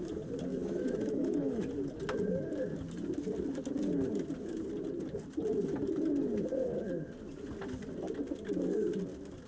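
Domestic pigeon cooing over and over, a run of low, rolling coos in repeated phrases: the courtship cooing of a cock bird displaying with its neck puffed out.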